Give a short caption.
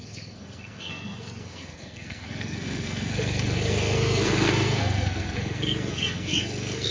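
A motor vehicle passes along the road.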